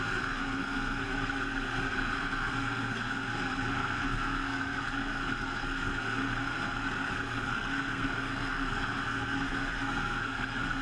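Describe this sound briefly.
Single-engine light aircraft's piston engine and propeller running at a steady, unchanging pitch, with a constant rush of air over the camera mounted outside the fuselage.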